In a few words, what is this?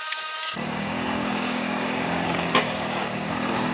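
brush cutter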